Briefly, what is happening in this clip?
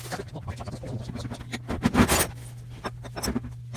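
Sheet-metal and plastic parts of a scrapped microwave oven clattering and scraping as it is taken apart by hand.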